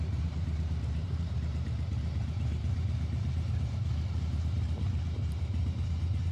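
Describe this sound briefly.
Harley-Davidson FXSB Breakout's V-twin engine idling steadily, with an even, low exhaust note and no revving.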